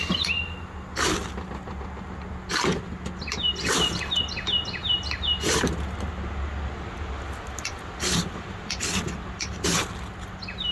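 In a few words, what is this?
ferro rod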